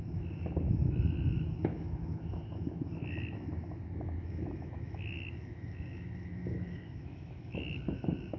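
Night chorus of calling insects and frogs: short high chirps repeating every second or so, with a steady high trill in stretches. Under it runs a constant low rumble with a few faint pops.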